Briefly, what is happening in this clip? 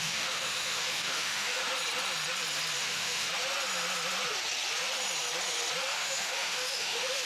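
Electric angle grinder running against steel for the whole stretch, a dense hiss under a motor whine that wavers in pitch as the load on the disc changes.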